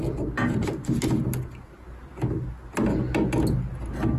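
Hand tools clicking and knocking against the spin dryer's fittings while the old perished rubber hose is worked off, a series of irregular sharp knocks with a brief lull about two seconds in.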